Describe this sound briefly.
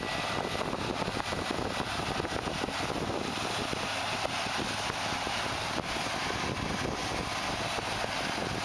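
Combine harvesters running as they cut wheat.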